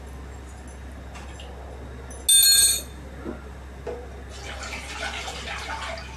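A single sharp ringing clink of kitchenware about two and a half seconds in, against a faint hiss of liquid in a pressure cooker just filled with water.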